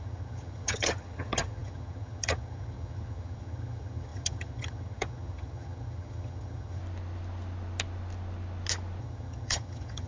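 Small scissors snipping out a stencil from a stencil sheet: scattered short, sharp snips at irregular intervals, a few bunched close together, over a low steady hum.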